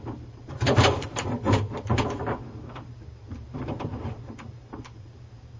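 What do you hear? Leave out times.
Handling of a plastic refrigerator evaporator fan motor and its wiring quick-connect plug: scattered plastic clicks, taps and knocks as the plug is worked at, over a steady low hum.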